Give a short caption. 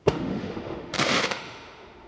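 A Great Grizzly Noisy Boyz consumer fireworks cake firing shot after shot.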